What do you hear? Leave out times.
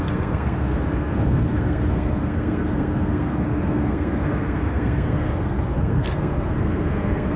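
Steady low harbour rumble with a constant, unchanging hum, and a few faint ticks.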